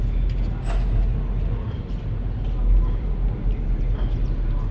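Outdoor background noise: a steady low rumble with scattered faint short clicks and brief high chirps.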